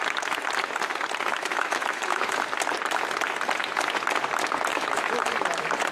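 Audience applauding, a dense run of sharp individual claps close by over the general clapping of the crowd.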